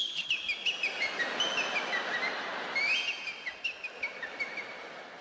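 A man whistling a high tune in two falling phrases, over audience noise.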